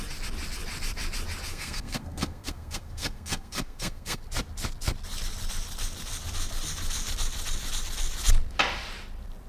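Steel wool scrubbing a small knurled metal lighter part, scouring oxidation and dirt off it. The rubbing turns into quick back-and-forth strokes, about three or four a second, in the middle, then steady rubbing again with one louder, sharper stroke near the end.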